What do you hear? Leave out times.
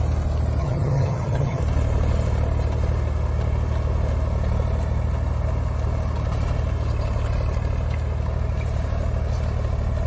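Solis Yanmar 5015 4WD tractor's diesel engine running steadily under load while driving a 7.5-foot rotavator through hard soil, with the rotavator's tilling noise; the sound slowly fades as the tractor moves away.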